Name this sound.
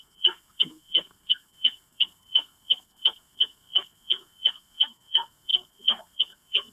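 ticking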